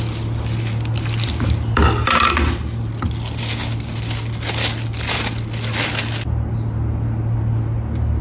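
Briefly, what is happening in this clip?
Thin plastic bag crinkling and rustling in stretches as raw ground beef is worked inside it.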